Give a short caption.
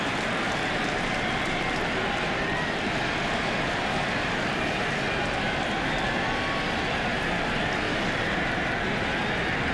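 Steady din of a large stadium crowd, many voices blending into an even noise with a few voices standing out here and there.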